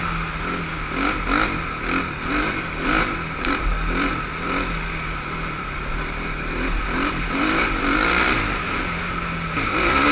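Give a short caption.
Honda TRX450R quad's single-cylinder four-stroke engine running under way, its pitch rising and falling over and over as the throttle opens and closes, with occasional knocks.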